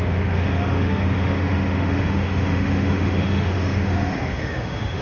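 A large engine running with a steady low hum under a continuous rushing noise; the hum stops about four seconds in.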